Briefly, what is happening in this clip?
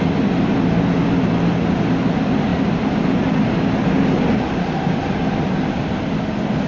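Tokyo Metro 9000 series train running, heard from inside the car: continuous wheel-and-rail rumble with a steady low electrical hum.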